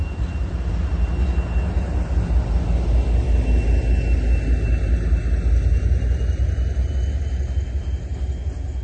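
Freight train of loaded coal wagons rolling past close by, behind a Tem2 diesel and a 3E electric locomotive: a deep, steady rumble of steel wheels on rail, loudest about midway, with a thin high whine that slides slightly lower. A few clicks of wheels over rail joints near the end.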